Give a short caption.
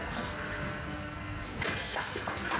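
Conveyor assembly line for ceramic toilets running.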